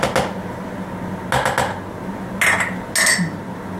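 A kitchen utensil clicking and tapping against a plastic food container as raisins are tipped in, in four short clusters of taps.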